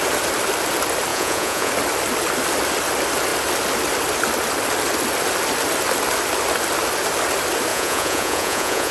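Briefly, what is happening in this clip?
Water flowing in a stream: a steady, even rush with no breaks.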